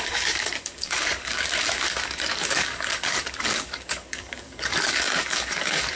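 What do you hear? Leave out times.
Water boiling hard in a pot on a portable gas stove, with blocks of instant ramen noodles cooking in it.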